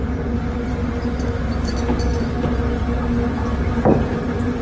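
A cat knocking a sneaker about on carpet: a single soft thump about four seconds in as the shoe tips over with the cat's head in it, over a low steady room hum with a few faint light clicks before it.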